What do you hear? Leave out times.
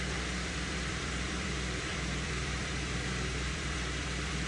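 A steady, even low hum with faint hiss, unchanging throughout.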